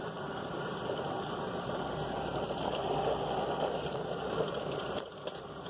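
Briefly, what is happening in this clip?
Drum-style poultry plucker running steadily with a duck tumbling inside, a continuous mechanical churning.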